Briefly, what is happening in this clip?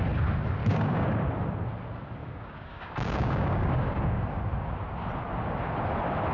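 Explosive demolition charges going off as a steel chimney and SCR structure are felled.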